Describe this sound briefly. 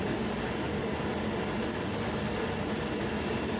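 Machine separating soybean lees (okara) from soy milk running with a steady whirring hum and noise as the okara is pushed out.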